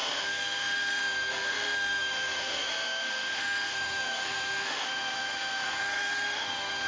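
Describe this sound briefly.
Variable-speed rotary polisher spinning a 40-ply loose cotton buff loaded with green compound, set to about 2200 RPM and worked along an aluminum driveshaft. It gives a steady, high-pitched motor whine over the rushing of the buff against the metal.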